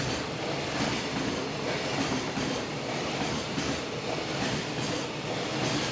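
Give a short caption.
JR Freight EF66 electric locomotive and its long train of container wagons passing close at speed.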